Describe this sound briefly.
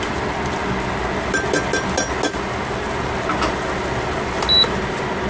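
A stainless steel pot of pork and vegetables cooking with a steady hiss and low hum.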